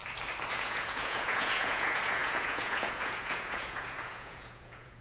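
Audience applauding: the clapping swells over the first two seconds, then fades away over the next three.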